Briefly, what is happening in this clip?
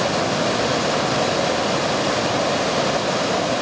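Wide waterfall pouring over a rock ledge into a river: a steady rush of falling water.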